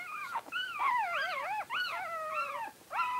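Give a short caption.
Cavalier King Charles spaniel puppies play-fighting, making a continuous stream of short high-pitched yips and squeals.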